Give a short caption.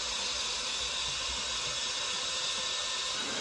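Steady hiss.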